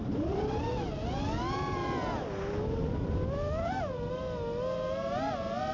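Racing quadcopter's motors and propellers whining, the pitch sweeping up and down with the throttle. The whine drops away right at the start as the throttle is cut, comes back in under a second, and then rises and falls several times, with sharp peaks about four and five and a half seconds in and a climb near the end.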